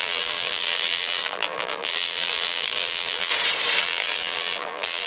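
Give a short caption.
Shinto rasp filing an ABS plastic electrical box: a steady scraping hiss with a few brief breaks.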